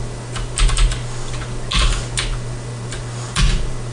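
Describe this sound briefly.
Computer keyboard keys clicking as a command line is edited and entered: a scattered run of about ten separate keystrokes.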